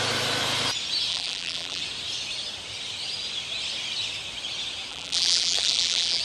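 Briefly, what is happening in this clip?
Large flock of lesser whistling ducks calling: many overlapping high whistles in a dense, steady chorus, which shifts abruptly several times.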